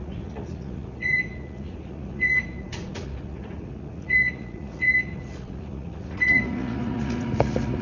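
Microwave oven keypad beeping five times as the two-minute cook time is keyed in, then the oven starting up and running with a steady hum.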